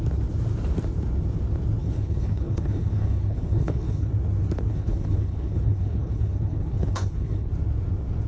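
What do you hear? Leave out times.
Steady, loud low rumble of a moving vehicle heard from inside.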